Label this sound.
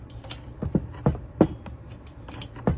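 hand tool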